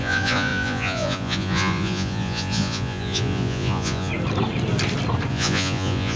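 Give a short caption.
A rooster crowing in the background.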